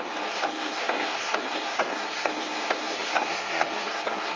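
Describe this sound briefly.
Stationary steam engine running steadily, its rods and valve gear clattering over a steady mechanical rush.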